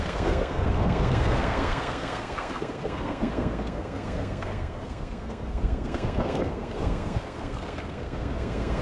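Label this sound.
ocean waves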